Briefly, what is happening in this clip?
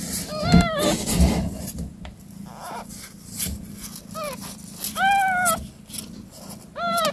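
Newborn kittens mewing while nursing.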